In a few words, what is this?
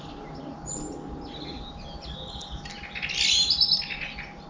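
crow wings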